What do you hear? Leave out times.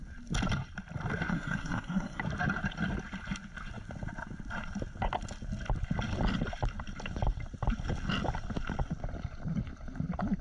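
Underwater sound through a diving camera's housing: water rushing and rumbling past as the diver swims, with scattered clicks and crackles.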